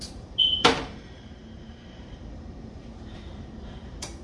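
Kitchen handling noises: a light click, then a short high-pitched squeak and a sharp knock about a second in, and another click near the end.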